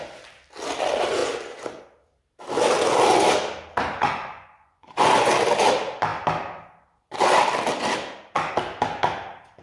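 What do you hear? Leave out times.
Notched trowel scraping and combing grey cement tile adhesive over a concrete floor.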